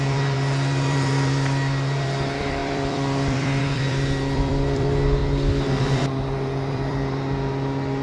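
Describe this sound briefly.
A steady, low motor hum.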